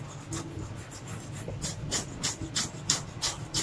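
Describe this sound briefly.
Hands rubbing pre-shave into a short beard, face and neck.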